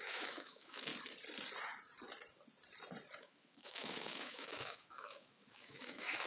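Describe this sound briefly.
Irregular rustling and crackling of dry forest litter and undergrowth being handled and brushed through, broken by a few brief gaps.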